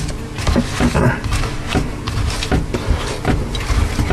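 Irregular knocks and rustling, about two or three a second, as knuckles press puff pastry down into a small metal pie tin.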